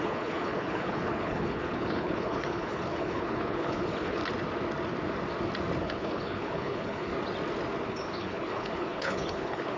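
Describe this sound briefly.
Steady wind and road noise while riding a bicycle, with wind buffeting the action camera's microphone. A few sharp clicks from the bike.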